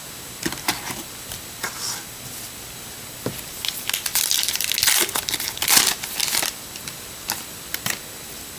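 A trading card pack's wrapper being handled and torn open: a few light crinkles at first, then a stretch of dense crinkling and tearing in the middle, with the loudest rip about six seconds in.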